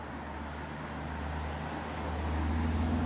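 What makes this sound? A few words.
car engine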